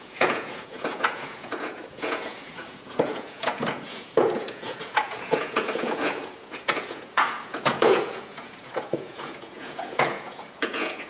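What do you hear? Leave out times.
Hands feeding a ribbed rubber serpentine belt through a car's engine bay: irregular light knocks, clicks and rubbing as the belt is twisted past the water pump and tensioner pulleys, with a sharper knock now and then.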